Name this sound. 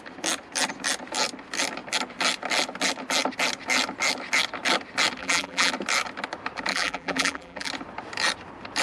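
ratchet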